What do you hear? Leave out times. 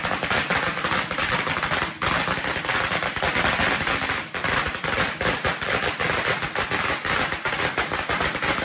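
A long hanging string of Chinese firecrackers going off in a dense, rapid run of bangs.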